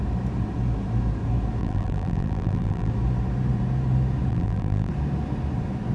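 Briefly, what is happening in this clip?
Car's engine and road noise heard from inside the cabin as it climbs a parking ramp: a steady low rumble with a constant engine hum.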